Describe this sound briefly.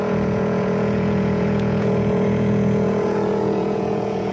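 Boat's outboard motor running at a steady speed, a constant even drone.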